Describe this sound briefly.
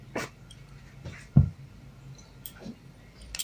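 A sheet of drawing paper being handled: rustling.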